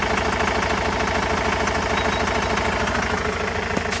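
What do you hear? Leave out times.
2004 Vauxhall Movano's 2.5-litre diesel engine idling with a steady, even pulse. The owner suspects a misfire from a failed injector or a cylinder fault.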